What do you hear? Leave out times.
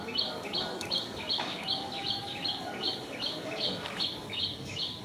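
Rhythmic high-pitched chirping from a wild animal.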